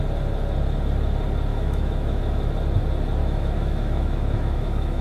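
Low, steady rumble of an idling vehicle engine, with a faint, thin high tone held steady above it.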